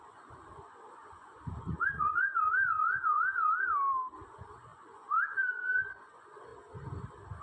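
A person whistling to call a dog. First a warbling whistle of about two seconds that trills up and down and drops off at the end, then two short whistles that slide up and hold.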